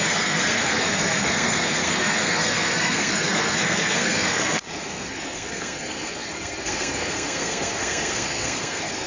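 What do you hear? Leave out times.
Steady rush of white water pouring over and around river boulders in a rocky stream's rapids.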